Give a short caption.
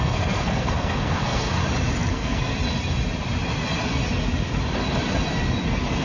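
Freight train of coal cars rolling past close by: a steady rumble of steel wheels on the rail.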